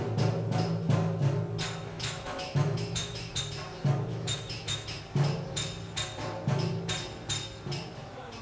Soundscapes > Urban
Blacksmith Hammers Copper in Fes, Morocco